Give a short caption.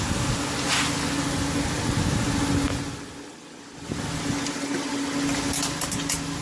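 Two-stroke Echo CS-4500 chainsaw being pull-started by hand: six quick yanks of the recoil starter rope, in two sets of three, and the engine does not catch. A steady hum runs underneath.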